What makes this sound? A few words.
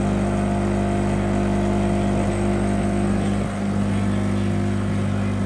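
espresso machine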